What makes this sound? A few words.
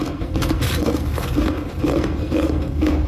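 ice chewing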